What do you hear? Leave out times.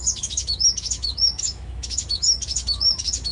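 Copper-throated sunbird calling.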